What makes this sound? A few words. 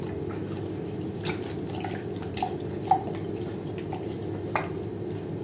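snacks in cup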